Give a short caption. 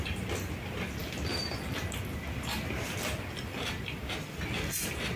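Close-up eating sounds of a man chewing and slurping through a meal of noodles, cucumber and goat meat: a stream of wet chewing and lip smacks with many short clicks, two of them sharper and louder than the rest.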